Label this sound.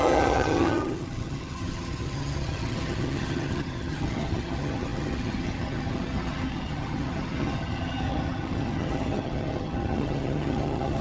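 freight train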